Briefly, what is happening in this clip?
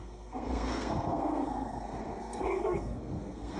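Six-week-old Havanese puppies growling as they play-fight and chew toys, an uneven low rumble broken by a few short, sharp squeaks.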